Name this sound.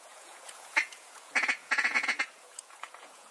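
duck call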